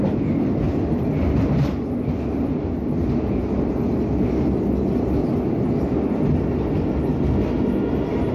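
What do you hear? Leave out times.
Metro train car running through the tunnel, heard from inside: a steady, loud rumble of wheels on rail.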